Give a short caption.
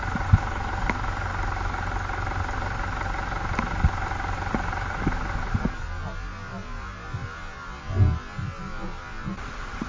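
Underwater sound at a diver's camera: a steady mechanical whine over a low rumble, with scattered faint clicks.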